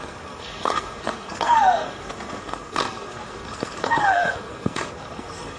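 Tennis rally: the ball struck by rackets about half a dozen times, a sharp pop with each shot. A player lets out a short grunt that falls in pitch after several of the strokes, the last and loudest near the end.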